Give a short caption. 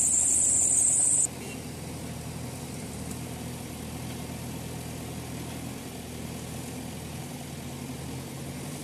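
Diesel engines of JCB 3DX backhoe loaders running steadily while digging.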